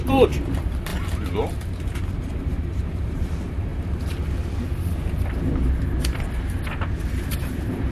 Fahrkartenkontrolle / Ticket inspection
Fahrkartenkontrolle, Ticket inspection, DB, Köln-Hamburg